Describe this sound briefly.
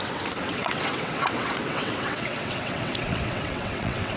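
A small stream trickling steadily.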